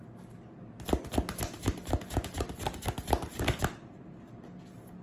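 A deck of oracle cards being shuffled by hand: a quick run of card snaps and flicks lasting about three seconds, starting about a second in.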